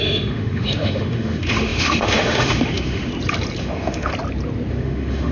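Shallow water splashing and trickling as a person wades in and handles a floating plastic-bottle fish trap, with a cluster of sharper splashes about two seconds in.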